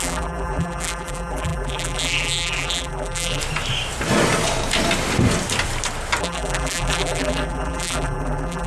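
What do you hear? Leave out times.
Scattered light clicks and rattles of cables and plastic connectors being handled inside a PC case.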